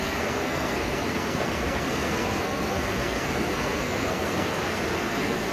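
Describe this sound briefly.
Shallow river flowing over and around boulders in small rapids: a steady, unbroken rushing of water.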